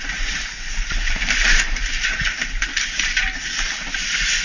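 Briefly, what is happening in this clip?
A black mamba hissing in repeated breathy puffs, mixed with the crinkle of plastic bags, as the snake is held and drawn out from among them.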